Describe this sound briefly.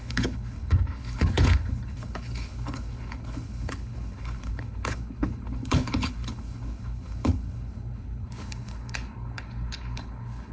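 Small clicks, taps and knocks of a 2013 Mac Pro's metal and plastic parts being handled and worked apart by gloved hands.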